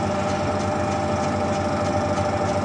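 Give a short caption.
Metal lathe running slowly, its motor and gearing giving a steady whine with a faint regular tick, while a tailstock die holder is backed off a freshly cut thread.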